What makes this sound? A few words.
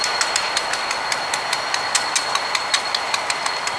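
crossing bell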